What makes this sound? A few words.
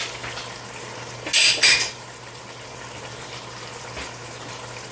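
fork and pot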